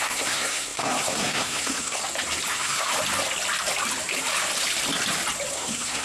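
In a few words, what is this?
water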